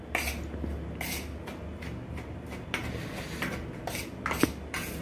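Metal spoon scraping and stirring dry gram flour around a stainless steel plate, in a run of irregular scrapes of metal on metal.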